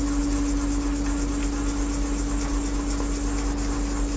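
Soft scratchy rubbing of a small metal knife pivot washer being lapped on worn 400-grit sandpaper, flattening its face to take out an uneven wear spot. A steady low hum runs underneath.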